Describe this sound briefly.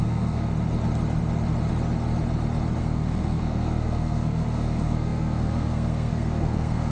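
Motorcycle engine running steadily while cruising, an even low drone that holds the same pitch throughout.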